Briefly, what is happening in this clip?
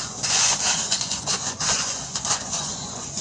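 Chunks of dry red dirt crushed and crumbled by hand in a plastic tub: a steady run of gritty crackles and crunches as lumps break and powder sifts down.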